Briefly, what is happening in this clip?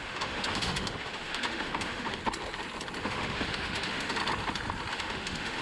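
Mountain bike descending a rough trail: wind buffeting the action camera's microphone over continuous tyre noise, with frequent knocks and rattles from the bike over bumps.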